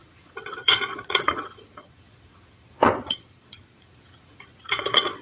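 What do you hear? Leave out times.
Slotted metal spoon clinking and scraping against a ceramic plate while mixing diced boiled vegetables: irregular sharp clinks with short scrapes in between.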